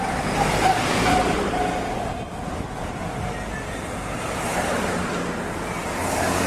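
Road traffic noise heard from inside a moving car: a steady rush of engine and tyre noise, swelling about a second in and again near the end as cars pass close alongside.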